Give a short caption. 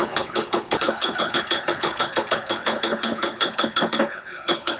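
Small wire whisk beating a thick batter in a ceramic bowl.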